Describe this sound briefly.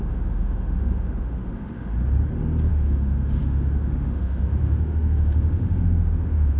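Off-road vehicle engines running on a rocky dirt trail.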